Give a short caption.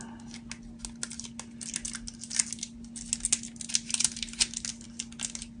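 Thin clear plastic card sleeve being handled, giving faint, irregular crinkling and crackling throughout. A steady low hum runs underneath.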